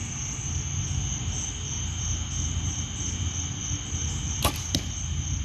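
A 65 lb draw compound bow released with a sharp snap near the end, followed about a third of a second later by a second crack, the arrow striking the target at 20 yards. A steady chorus of crickets drones throughout.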